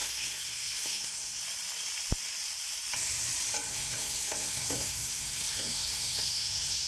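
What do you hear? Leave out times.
Diced chicken frying in hot oil in a frying pan, a steady sizzle, while a spatula stirs it with a few light scrapes and clicks against the pan.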